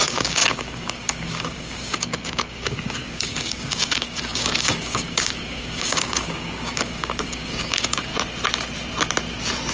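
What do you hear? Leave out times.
Clear soft plastic card sleeves crinkling and trading cards scraping as cards are slid into them: a steady run of faint, irregular rustles and small clicks.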